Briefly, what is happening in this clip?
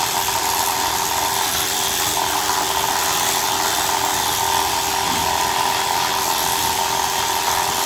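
Corded electric pet clippers running with a steady buzz as they shave a Persian cat's long coat.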